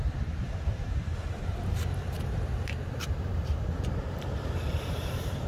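Wind buffeting the microphone: a steady, gusting low rumble, with a few sharp clicks about one and a half to four and a half seconds in.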